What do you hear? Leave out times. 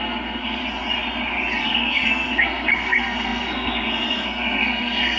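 Woodland songbirds chirping and calling, with many short downward-sweeping chirps and a few quick trills of four to six notes, over a steady background hum.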